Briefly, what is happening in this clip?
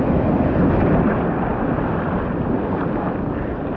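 Breaking surf and churning whitewater right around a surfboard, with wind buffeting the microphone: a steady, loud rush of water.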